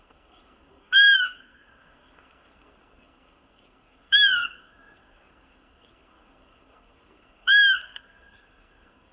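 Hand-blown roe deer call (wabik) sounded three times, about three seconds apart: each a short, high squeak that rises and falls with a brief held tail, imitating a roe deer's squeak to lure a buck.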